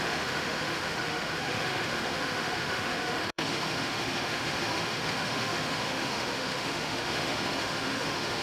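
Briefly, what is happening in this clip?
Land Rover Discovery 3's 2.7-litre V6 turbodiesel idling steadily, heard from beneath the car. It runs so the ZF six-speed automatic's fluid can be topped up to level at the side fill plug.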